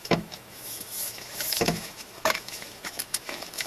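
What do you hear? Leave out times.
A trading card being handled into plastic.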